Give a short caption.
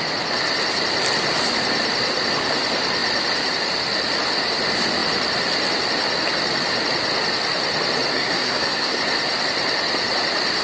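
Steady chorus of insects, crickets chirping in a fast, even pulse, unchanging throughout, with two faint clicks.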